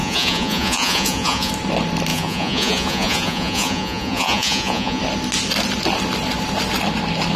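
Scattered small snaps, clicks and crinkles of leafy vegetable stems being picked apart by hand, with a plastic bag of greens rustling and a macaque biting at a stem. A steady low hum runs underneath.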